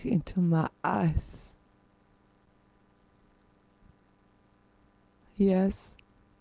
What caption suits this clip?
Sound effects > Human sounds and actions
ONLY VOICE-Everything will be okay - second recording
for totally free.
american, english, female, girl, help, prompt, speak, talk, vocal, woman